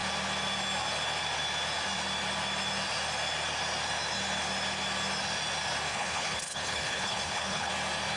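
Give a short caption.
MAHO MH400E CNC milling machine cutting 10 mm aluminium plate with an end mill under flood coolant: a steady run of spindle and cutting noise.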